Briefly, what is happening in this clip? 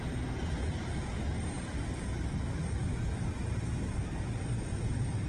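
Twin jet engines of a Delta widebody airliner at takeoff thrust as it lifts off and climbs away: a loud, steady jet noise with a deep rumble underneath.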